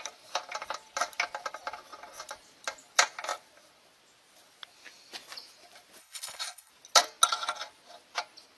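Wrench clicking and clinking against a metal compression fitting as its nut is tightened down, crushing the ferrule onto the nylon air tube. The taps are irregular, with a quieter pause about halfway through.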